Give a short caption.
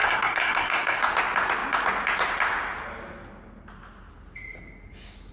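Small crowd of spectators clapping, fast and steady.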